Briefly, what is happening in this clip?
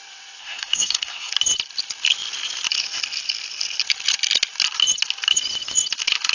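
Scratchy rubbing and scraping of timber being hand-sanded and handled, with many scattered clicks and light knocks of wood.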